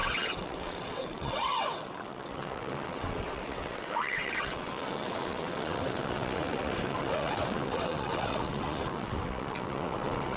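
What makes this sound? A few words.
wind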